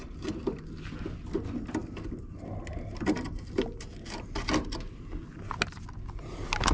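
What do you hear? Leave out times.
Irregular small clicks, taps and light knocks of hands handling tools and parts.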